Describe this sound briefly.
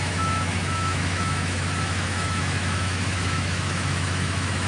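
Band sawmill running steadily, a low motor hum under an even hiss as the blade cuts through a log.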